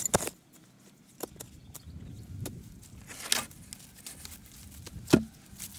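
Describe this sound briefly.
Hand work on a frame of wooden poles.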